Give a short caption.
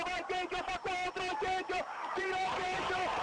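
Male football commentator narrating a play rapidly and without pause in Spanish.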